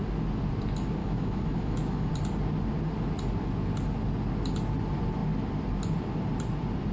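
Computer mouse clicking: about ten short, sharp clicks at irregular intervals, a couple of them in close pairs. A steady low hum sits underneath.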